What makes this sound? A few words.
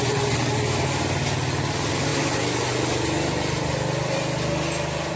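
engine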